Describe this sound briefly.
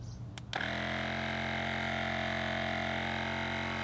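A few faint button clicks.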